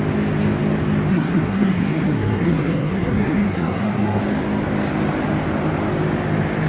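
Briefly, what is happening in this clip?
A steady low machine hum, unchanging throughout, over a hazy background noise, with a few faint, sharp, high ticks here and there.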